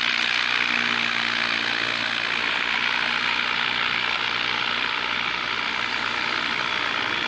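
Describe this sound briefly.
Boeing 727 Super 27's three rear-mounted jet engines running at taxi power: a steady high whine over a low hum, swelling and easing slightly as the jet taxis.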